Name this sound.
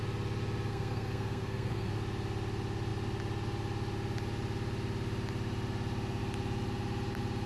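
machine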